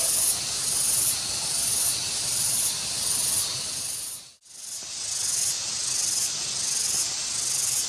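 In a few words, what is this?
insects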